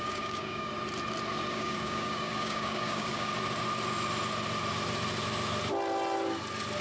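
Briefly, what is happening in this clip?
Union Pacific diesel freight locomotives sounding a long horn blast as they approach.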